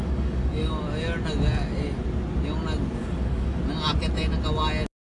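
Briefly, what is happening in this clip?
Road noise inside a moving car on a highway: a steady low rumble from the tyres and engine.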